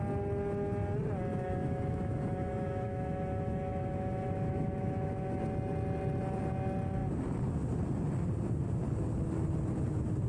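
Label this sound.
motorcycle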